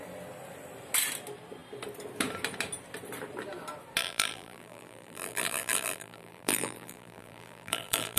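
Metal hand tools clinking and knocking against a cast-iron sewing machine head as its parts are worked on during an overhaul: irregular sharp metallic taps a second or so apart, with a quicker run of hammer taps near the end.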